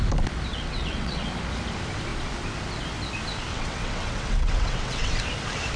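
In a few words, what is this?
bird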